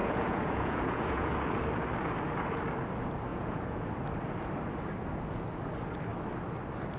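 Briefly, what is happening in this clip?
Motor traffic passing on a snow-covered street.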